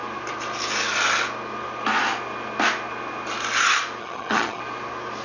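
Half-inch notched steel trowel scraping and combing modified thinset mortar across the floor in a run of about six short strokes. The longest stroke comes about half a second in and the loudest about three and a half seconds in.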